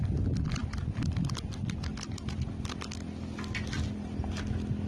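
Small scissors snipping open a thin plastic packet, with the plastic crinkling and rustling in the hands: an irregular string of sharp clicks and rustles.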